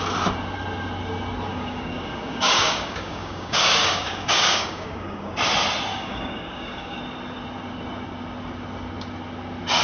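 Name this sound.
steam locomotive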